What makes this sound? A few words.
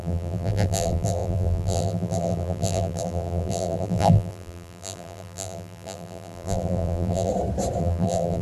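marker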